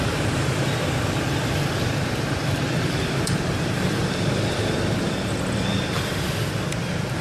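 Steady low background rumble, like distant traffic, with no clear events in it.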